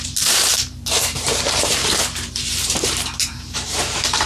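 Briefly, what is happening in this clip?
Paper and plastic packaging crinkling and rustling as a rolled diamond painting canvas is unwrapped and slid out of its sleeve. The handling comes in irregular bursts.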